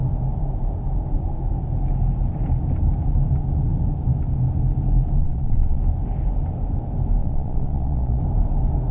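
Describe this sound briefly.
Driving noise of a Kia Optima Plug-in Hybrid heard from inside the cabin: steady low road and tyre rumble that slowly grows louder.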